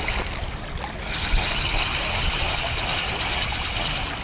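Spinning reel being cranked to wind in line: a fast, fine whirring tick that breaks off about a second in, starts again and stops just before the end. A brief low bump comes about one and a half seconds in.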